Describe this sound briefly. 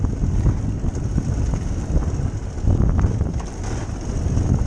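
Motorcycle engine running under way on a rough dirt track, heard through heavy wind buffeting on a helmet-mounted microphone, the rumble rising and falling with frequent jolts from the uneven ground.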